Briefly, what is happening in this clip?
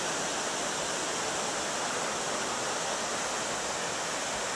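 Steady rushing of a waterfall and its mountain stream, an even, unbroken wash of water noise.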